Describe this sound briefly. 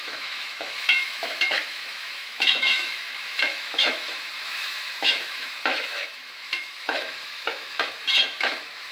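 Ground onion-and-spice masala paste with ginger-garlic paste sizzling in hot oil in a metal pot, stirred with a perforated metal ladle that scrapes the pot in quick, irregular strokes over a steady frying hiss. The paste is being sautéed until the oil separates.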